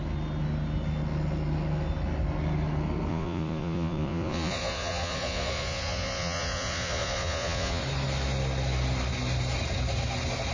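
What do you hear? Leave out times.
A motor running with a steady low hum.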